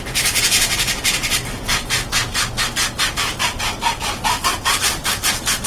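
Coarse sandpaper rubbed rapidly back and forth by hand along a white plastic pipe, a rasping scrub of about five strokes a second, roughening the pipe's surface so glue will grip it.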